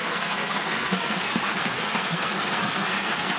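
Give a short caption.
Woodland stream rushing over rocks, growing slowly louder.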